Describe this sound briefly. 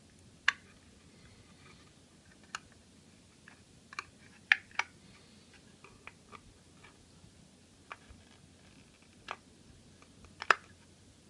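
Metal tweezers clicking and scraping against the stamped metal shield over an access point's circuit board as they pry at its edge. The clicks are sharp and irregular, about a dozen in all.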